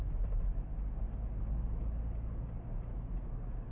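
Steady low rumble of a car driving along a paved road, heard from inside the cabin: engine and road noise.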